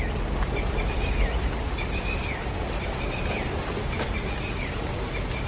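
Low rumble of a diesel-hauled express train rolling away into the distance. A bird calls over it about once a second, each high call holding its pitch and then dropping.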